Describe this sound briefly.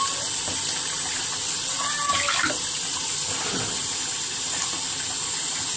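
Tap water running steadily into a sink, with a few faint knocks.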